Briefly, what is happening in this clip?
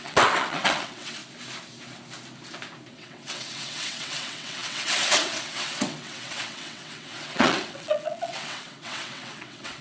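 Objects being handled and knocked about at a lab bench: several sharp knocks and bangs.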